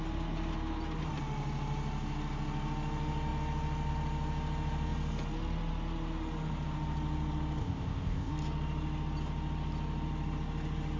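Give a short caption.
An engine running steadily at idle.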